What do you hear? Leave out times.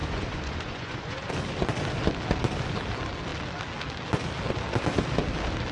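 Aerial fireworks display: firework shells bursting in quick succession, many sharp bangs over a continuous rumble and crackle.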